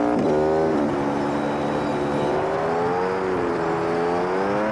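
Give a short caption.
Motorcycle engine heard from the rider's seat, its pitch rising and falling with the throttle through a run of curves.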